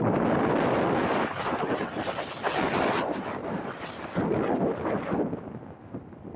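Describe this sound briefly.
Wind buffeting the phone's microphone in long, loud gusts from riding through traffic, over the steady noise of the moving vehicle and road.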